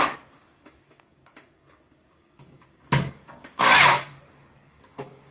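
Corded electric drill driving a screw through a metal hammock-hook plate into a wall plug, run in short trigger bursts: one at the start, then a brief blip and a longer half-second run a little past two and a half seconds in, with faint clicks between.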